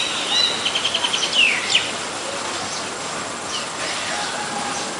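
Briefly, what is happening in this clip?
Small birds calling in the trees: a held high note.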